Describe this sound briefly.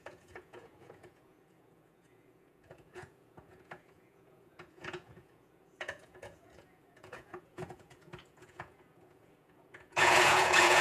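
Small countertop food processor grinding soaked chickpeas with herbs and garlic.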